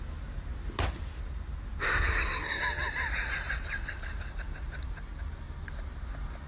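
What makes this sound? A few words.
room ambience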